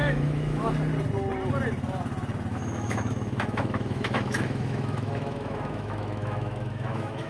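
Steady low drone of a small engine running, with people talking in the background.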